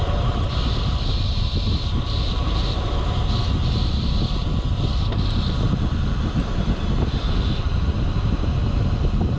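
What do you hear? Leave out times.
Steady rush of wind buffeting the camera microphone, with tyre and road noise from a road bike riding along. A thin high-pitched hum fades in and out over it.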